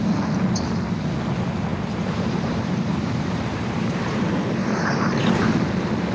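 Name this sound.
gyroplane engine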